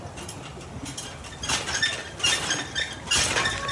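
Trampoline bounces: the springs clink and ring with each landing on the mat, about three bounces in the second half, getting into a back tuck.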